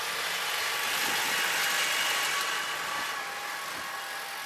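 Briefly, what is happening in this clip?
A procession of farm tractors, vintage and modern, driving past one after another, their diesel engines swelling and fading as each goes by, with a car or two at the tail.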